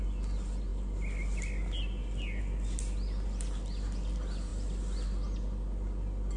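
Silicone spatula working creamed butter and sugar against the sides of a glass bowl, with faint soft scrapes and clicks, over a steady low hum. Short high chirps come and go throughout.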